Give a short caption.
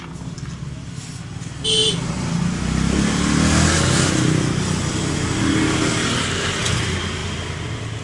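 Motorcycle engine running, its sound swelling and easing a few times.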